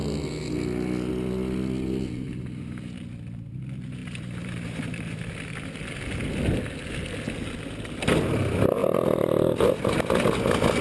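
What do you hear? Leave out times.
Honda CR125 two-stroke engine of a shifter kart.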